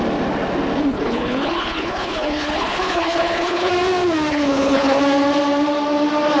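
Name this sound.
motorcycle engine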